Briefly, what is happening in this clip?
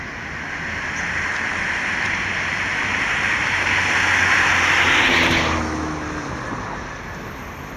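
Steel-framed vintage articulated tram running on its rails, the wheel and track noise swelling as it approaches, with road traffic behind.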